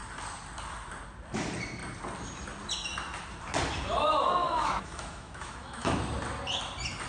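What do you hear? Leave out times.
Table tennis rallies: a celluloid ball clicking back and forth off rubber-faced bats and the table top. A few short, loud, high-pitched squeals rise above the clicks.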